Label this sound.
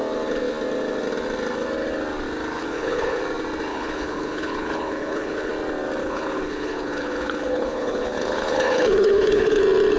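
chainsaw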